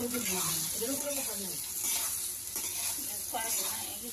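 Metal spatula stirring fried soya chunks in a metal wok, with a quiet sizzle of frying as the ginger, coriander and cumin pastes are sautéed. Several light knocks and scrapes of the spatula against the pan.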